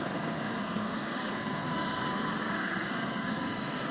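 Eurocopter Dauphin II helicopter's twin turboshaft engines and rotor running on the ground before takeoff: a steady turbine whine over a loud, even rush of rotor and exhaust noise.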